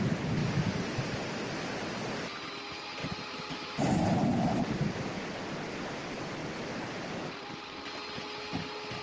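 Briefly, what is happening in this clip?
Electric wet tile saw running with its water feed on, its blade cutting thin slabs of clay brick into small pieces. The cutting load comes in surges.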